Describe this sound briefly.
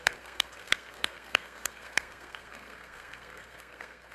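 Audience applause.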